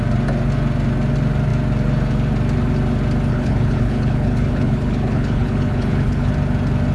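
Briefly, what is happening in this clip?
Forklift engine running steadily as the mast holds a pallet raised high.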